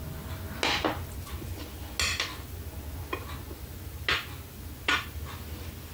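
Metal measuring spoon clinking and tapping against glass as ginger powder is spooned into a glass bowl: several short, light clinks with a brief ring, spread over a few seconds.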